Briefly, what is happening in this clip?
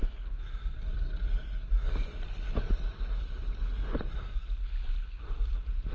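Wind buffeting the microphone of a camera mounted on a stand-up paddleboard, a steady low rumble, with water sloshing and slapping irregularly against the board.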